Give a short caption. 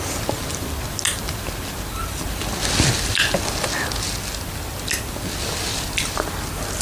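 Fresh strawberries being bitten into and chewed: scattered sharp clicks of bites.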